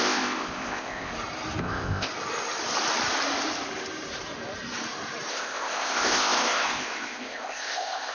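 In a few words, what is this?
waves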